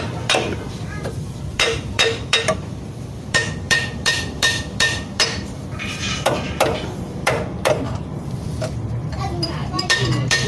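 Hammer blows on the metal of a Toyota Kijang Innova's front lower control arm: a string of sharp, irregular strikes, some leaving a short metallic ring.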